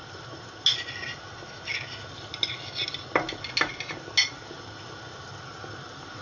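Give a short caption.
Lamb chops being laid into a pan of simmering stock: a steady low simmer.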